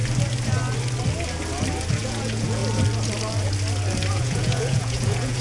Odonien, Hornstr., Köln - water sculpture, concert
Odonien, a self organized art space, Köln, metal sculpture fountain, one man concert in the background
(Sony PCM D50, Primo EM172)
20 August, 20:00